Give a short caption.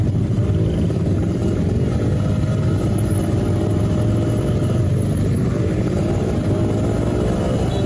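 Yamaha motorcycle engine running through an HTX aftermarket exhaust at low speed. The revs climb and ease with the throttle.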